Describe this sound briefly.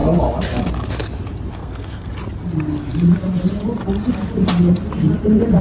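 Aluminium foil crinkling and tearing in a few short rustles as a foil-wrapped roast is unwrapped by hand, under low voices.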